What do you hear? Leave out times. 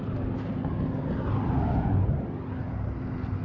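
Motorcycle engine idling with a steady hum.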